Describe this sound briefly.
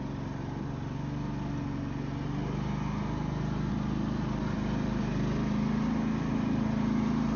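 Off-road vehicle's engine running steadily under way on a rutted dirt track.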